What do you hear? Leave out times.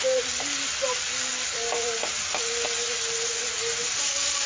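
Food sizzling in a hot wok while a metal spatula stirs it, with the steady hiss broken by sharp clicks and scrapes of the spatula against the pan several times.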